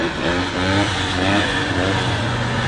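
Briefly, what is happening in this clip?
Sport quad (ATV) engine revving as it rides toward the camera in a wheelie. The pitch rises sharply again and again with short throttle blips over a steady low engine note, and the engine grows louder as it nears.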